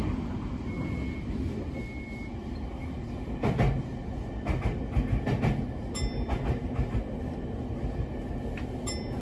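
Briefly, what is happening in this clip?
Toei 6300-series electric train heard from inside a passenger car while running.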